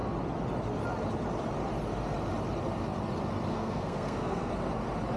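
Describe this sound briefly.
Steady street traffic noise of cars and buses running past on a busy city road.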